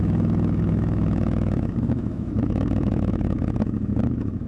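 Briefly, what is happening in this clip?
Triumph Scrambler 1200 XC's 1200 cc parallel-twin engine running under way.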